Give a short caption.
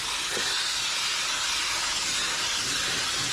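Garden hose spray nozzle spraying water steadily into an air conditioner's condenser coil, rinsing dirt out of the coil fins.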